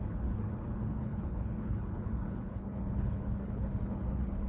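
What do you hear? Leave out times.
Steady road noise inside a moving car at freeway speed: a low rumble of tyres and engine.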